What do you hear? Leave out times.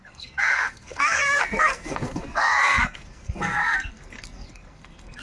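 A flock of house crows cawing over and over, harsh calls coming one after another and overlapping.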